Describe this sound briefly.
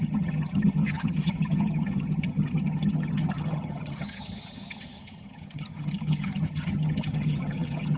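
Scuba diver breathing through a regulator underwater, heard close up. Each breath is a short hiss on the inhale.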